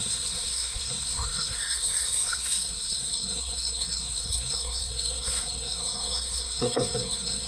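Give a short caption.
Steady high-pitched insect chorus, a continuous trill with a faint regular pulse. A few brief knocks and rustles come through it.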